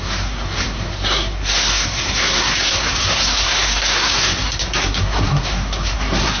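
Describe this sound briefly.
Rustling and crinkling of bags, cloth and a cardboard box being handled and packed, with scattered light knocks.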